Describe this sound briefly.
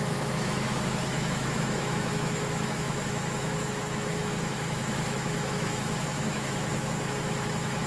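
Portable band sawmill running steadily, its small engine driving the band blade as it cuts lengthwise through a log.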